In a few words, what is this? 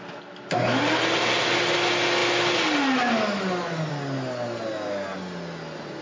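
shop vacuum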